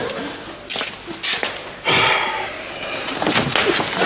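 A wooden door being opened: sharp latch clicks and knocks in the first second and a half, a brief rustling stretch about two seconds in, then two more knocks near the end.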